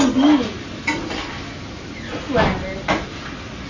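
Chopped steak for a Philly cheesesteak sizzling in a frying pan on a gas stove, with a spatula scraping and clicking against the pan now and then; two sharper clicks come about two seconds apart.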